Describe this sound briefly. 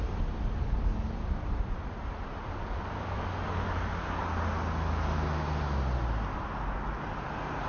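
City street traffic: cars and buses passing.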